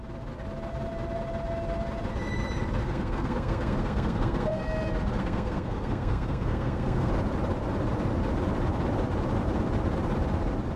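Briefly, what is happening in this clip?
Model steam trains running with their added realistic sound: a steady rumble and rattle of wheels on the track.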